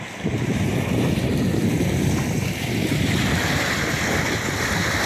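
Strong wind buffeting the microphone while wind-driven waves splash and break against the rocky reservoir shore. The wash of surf grows louder from about three seconds in.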